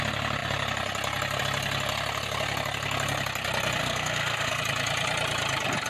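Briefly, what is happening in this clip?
Mahindra 275 DI tractor's three-cylinder diesel engine working under heavy load as it drags a loaded trailer through a muddy trench.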